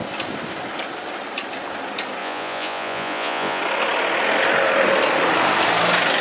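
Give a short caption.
Cars pulling away over a level crossing as the barrier rises.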